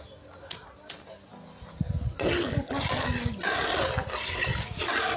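Metal ladle stirring bael (wood apple) pulp and water in an aluminium bowl, scraping and sloshing in a series of strokes from about two seconds in. Two sharp clicks come about half a second in.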